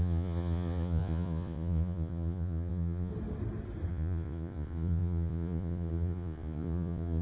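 Road traffic on a city street: a steady low rumble of cars, with one passing car's tyre hiss swelling and fading about half a second in.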